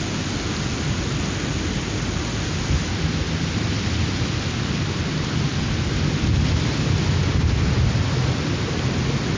zooming on a cricket, long sustain chirp
Polska, European Union, 5 July 2013